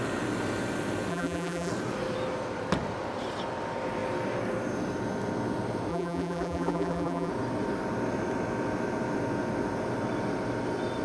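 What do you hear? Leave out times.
Steady mechanical hum with faint constant tones.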